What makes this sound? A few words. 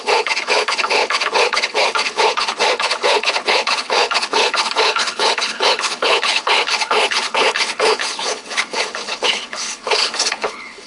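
wood scraping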